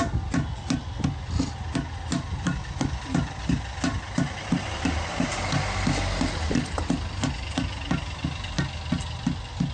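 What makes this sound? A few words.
pottery paddle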